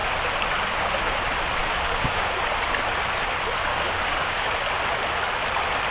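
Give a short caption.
Shallow creek flowing over rocks and stones: a steady rush of running water.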